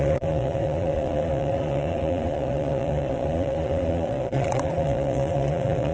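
Steady machine hum with a constant mid-pitched whine and a low drone underneath. It briefly drops out under half a second in and clicks about four and a half seconds in.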